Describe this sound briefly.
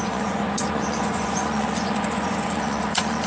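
Steady, even drone of distant powered landscaping machinery.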